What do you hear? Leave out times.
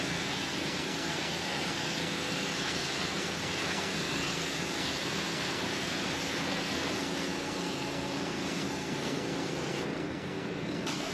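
A machine running steadily and loudly with a constant hum.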